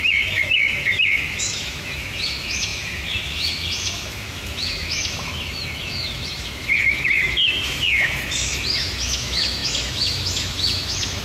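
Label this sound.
bird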